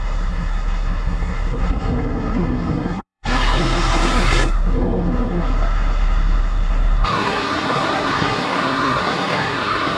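Telehandler engine running steadily, heard across a couple of edit cuts. In the last few seconds its backup alarm sounds, short high beeps about once a second.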